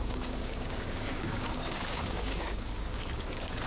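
Fishing boat's engine running with a steady low rumble, with wind on the microphone and the sea washing along the hull.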